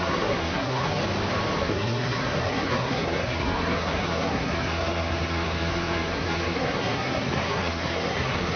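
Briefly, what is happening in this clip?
Pickup truck engines idling in a truck pull staging lane, with people talking.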